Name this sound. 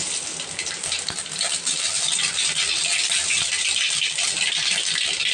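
frying oil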